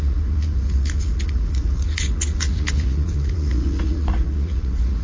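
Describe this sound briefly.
Small plastic clicks and light rustles as fingers handle and press the housing of a Sena SMH5 Bluetooth headset.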